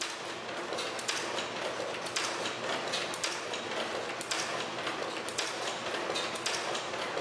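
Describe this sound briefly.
Artos CS-6-E wire cutting and stripping machine cycling.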